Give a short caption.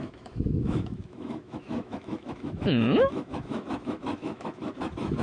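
A knife blade sawing back and forth through the side of a cardboard box.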